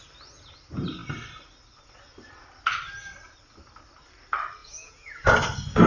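Outdoor ambience of a steady high-pitched insect trill with a few short bird chirps, and a louder burst of noise near the end.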